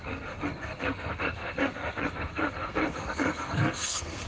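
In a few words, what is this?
dog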